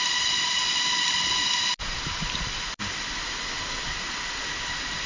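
Forest ambience: a steady high insect drone with several held tones over an even hiss. It cuts out for an instant twice, a little past one and a half and two and a half seconds in.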